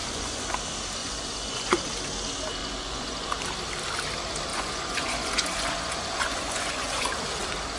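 Steady rush of flowing water, with scattered small clicks and ticks over it.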